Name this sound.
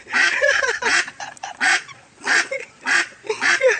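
duck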